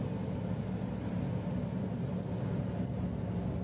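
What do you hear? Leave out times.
Turboprop military transport plane's engines running steadily as it taxis: a steady propeller drone with a high turbine whine over it.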